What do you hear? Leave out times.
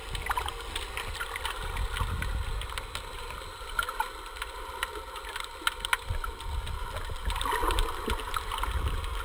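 Underwater ambience picked up by a submerged camera: a steady low rumble of moving water with many scattered crackling clicks and a few louder gurgling swells.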